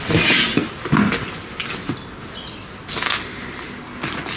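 Irregular scuffs and rustles of people moving through a cluttered room, with a sharp click about a second in. Faint bird chirps are heard about two seconds in.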